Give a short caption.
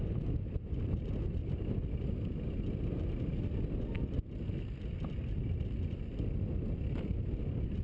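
Riding noise from a mountain bike descending a dirt singletrack: a steady low rumble of wind buffeting the camera microphone and tyres on the trail, with a few short knocks from bumps.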